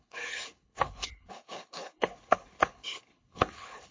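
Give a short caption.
Knife chopping fresh herbs on a wooden cutting board.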